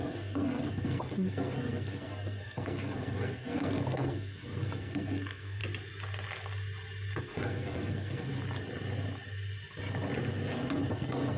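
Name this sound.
spatula stirring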